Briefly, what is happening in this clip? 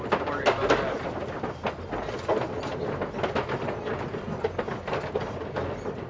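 Safari ride truck driving along a rough dirt track: a steady low engine hum with frequent knocks and rattles as the vehicle bounces, and indistinct voices over it.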